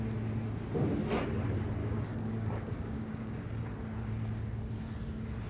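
A large fire burning: a steady rumble with a low hum under it, and surges of rushing noise that swell up about a second in and again at the very end.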